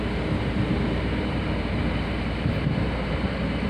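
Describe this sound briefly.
A boat engine running steadily as a low drone, with wind on the microphone.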